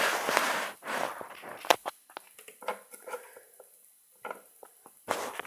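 Rustling handling noise, with scattered small clicks and taps as plastic toy figures are moved and set down on a carpet. There is a longer stretch of rustling at the start and again near the end.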